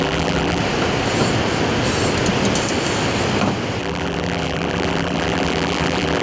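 Steady rushing noise with no clear pitch, with one sharp click nearly three and a half seconds in.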